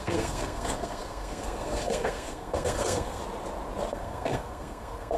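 Gloved hands handling small plastic pots and cups on a potting bench while potting up seedlings: scattered light knocks and clicks with rustling, a quick cluster of them about two and a half seconds in.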